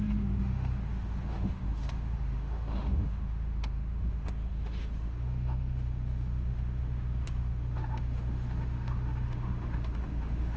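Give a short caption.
Kia Sportage 2.0 engine idling at about 1000 rpm, heard from inside the cabin.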